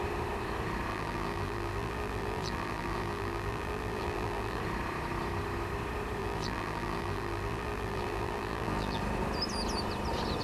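KiHa 40 series diesel railcar idling steadily while standing at the platform, with birds chirping over it from about three-quarters of the way in.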